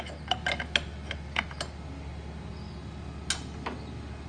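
Metal clicks and light knocks of a steel rotor holder wrench being fitted onto a motorcycle engine's rotor: a quick run of clicks in the first two seconds, then two more near the end.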